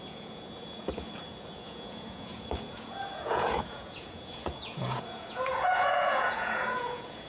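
A bird calling in the background: a shorter call a little past the middle, then a longer one of about a second and a half near the end, the loudest sound here. Two light clicks from the air impact wrench being handled come in between.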